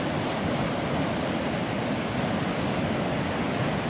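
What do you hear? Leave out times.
Snowmelt-swollen mountain river rushing over rocks as whitewater, a loud and steady noise.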